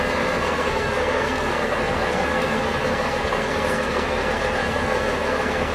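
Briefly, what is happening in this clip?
Steady hum of idling emergency vehicles, an ambulance and fire trucks.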